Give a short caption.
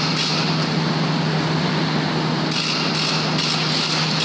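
Steady industrial hum of a hot-dip galvanizing plant.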